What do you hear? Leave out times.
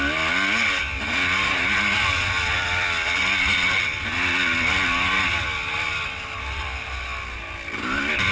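Dirt bike engine under way on a trail, revving up repeatedly and dropping back as the throttle is opened and closed through the gears.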